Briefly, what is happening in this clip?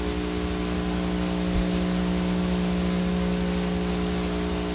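Steady electrical hum with a buzzing tone and hiss: line noise on a recording with no program sound.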